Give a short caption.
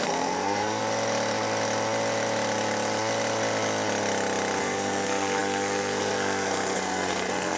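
Small two-stroke engine of a homemade 12 V generator running under charging load, directly coupled to an alternator.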